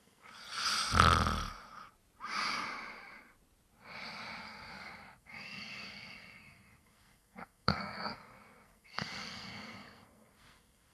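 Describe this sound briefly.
A man snoring.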